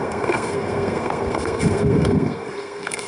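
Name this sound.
plastic reel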